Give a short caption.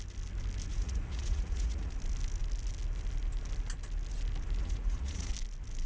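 Inside the cab of an ex-MoD Land Rover 110 hard top on the move in rain: a steady low engine and road rumble under the hiss and patter of rain on the roof and windscreen.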